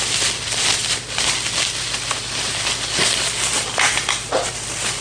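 Bubble wrap rustling and crinkling softly as it is pulled off a stack of cups, with a few light clicks and one sharp click about four seconds in.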